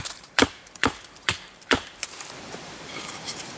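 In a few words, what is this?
hatchet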